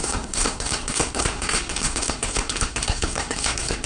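Tarot deck being shuffled by hand: a rapid, uneven run of soft card-on-card clicks.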